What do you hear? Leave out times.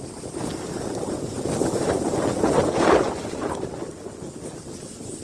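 Wind buffeting the microphone in gusts.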